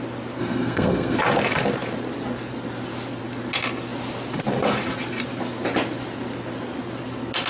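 Light sharp taps and clicks of fingers and a small treat on a wooden tabletop, a few seconds apart, with a quick cluster near the end, over a faint steady low hum.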